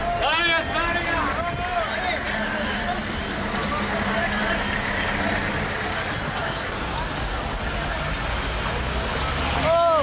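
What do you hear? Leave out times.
Busy city street heard from inside a moving vehicle.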